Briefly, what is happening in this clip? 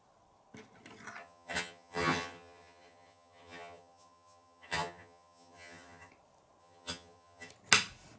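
Plastic K'nex pieces being handled and snapped together, giving a run of sharp, irregular clicks and light knocks against a wooden tabletop.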